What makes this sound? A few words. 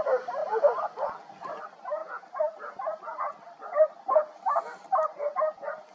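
dog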